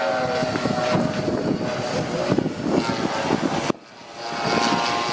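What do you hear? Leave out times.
Radio-controlled aerobatic model airplane in flight, its engine and propeller droning with the pitch shifting as it manoeuvres.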